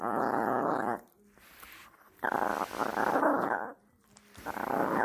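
Small dog growling over a beef rib while eating it, guarding its food: three long rumbling growls with short pauses between.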